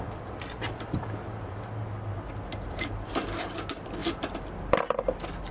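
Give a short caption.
Metal clicks and clinks of a hand flaring tool being worked on a copper propane line.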